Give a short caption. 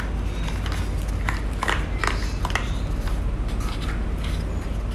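Small black cardboard box being handled and opened by hand.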